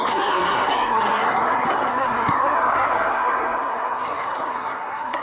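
Outdoor forest ambience: a steady rushing noise that swells toward the middle and eases off, with a bird's short high chirps in quick succession about half a second in.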